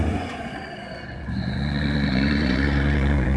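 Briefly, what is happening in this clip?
Scania L111 truck's 11-litre six-cylinder turbodiesel pulling away under load with a trailer, a steady deep engine note.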